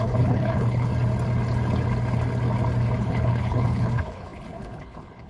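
Twin-tub portable washing machine's wash motor running with a steady electric hum, its pulsator churning the water in the wash tub. The motor stops about four seconds in.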